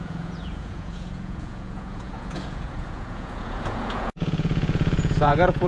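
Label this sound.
motorcycle engine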